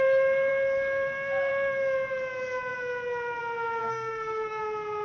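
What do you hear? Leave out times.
A siren sounding one long wail.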